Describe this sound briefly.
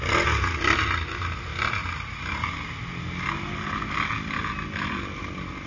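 Off-road vehicle engines running in a muddy pond.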